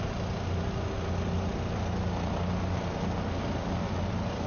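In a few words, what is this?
engine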